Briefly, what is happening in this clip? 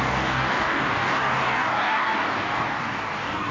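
Diesel engine of a Volvo EW140D wheeled excavator running steadily under load as it swings and lifts a flower planter.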